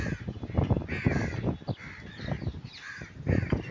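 Crows cawing repeatedly, a string of harsh calls coming about once or twice a second.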